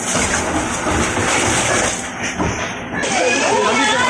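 Water rushing along a water slide under a rider's mat, with indistinct voices in the background and a single sharp knock a little past halfway.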